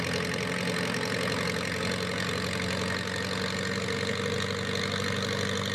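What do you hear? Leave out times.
Case farm tractor's engine running under load as it pulls a weight-transfer sled.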